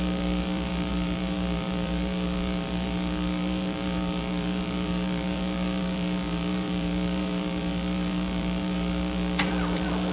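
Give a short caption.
Steady electrical mains hum with a buzz of evenly spaced overtones in the broadcast audio, unchanging throughout.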